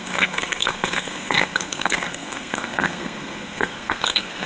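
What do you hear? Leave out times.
A black tabby cat chewing a raw chicken wing, crunching through the bone.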